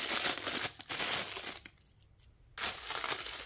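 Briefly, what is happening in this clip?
Clear plastic wrap crinkling and tearing as it is pulled off pillar candles, in long noisy stretches with short breaks.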